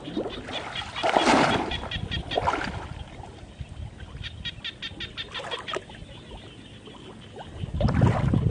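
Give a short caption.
Muddy water sloshing and splashing in irregular bursts as a person wades waist-deep and works with her hands under the surface.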